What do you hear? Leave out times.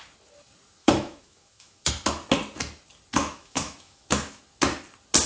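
Hands slapping a ball of soft clay down onto the pottery wheel head.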